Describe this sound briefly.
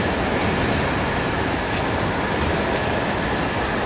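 Airport terminal hall ambience: a steady background of air-handling noise and distant voices.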